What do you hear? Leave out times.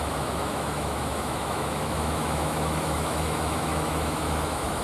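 Steady rush of surf and wind.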